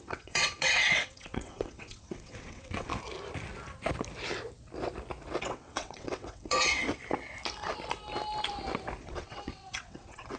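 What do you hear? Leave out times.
Close-miked mukbang eating of lontong padang in gulai curry sauce: wet chewing and crunching of mouthfuls with red crackers mixed in, with slurps and a metal spoon clinking and scraping on the plate in scattered sharp clicks.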